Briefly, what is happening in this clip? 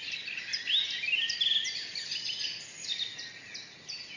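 Many small birds chirping together in a dense, unbroken chorus of short, high calls.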